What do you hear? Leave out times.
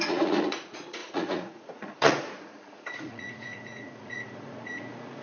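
Kitchen clatter: scattered knocks and clicks of dishes and cupboards being handled.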